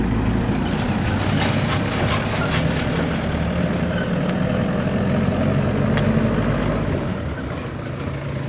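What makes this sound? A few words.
truck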